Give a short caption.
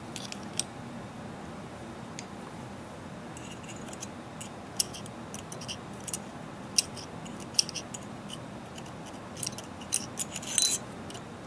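Scattered small metallic clicks and ticks of AR-15 rifle parts being handled.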